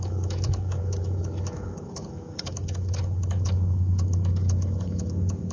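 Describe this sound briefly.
Small rapid metallic ticking, like a fishing reel being cranked as line is retrieved, over a steady low hum.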